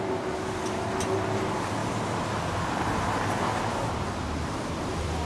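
Steady city street traffic noise: cars and their engines passing close by.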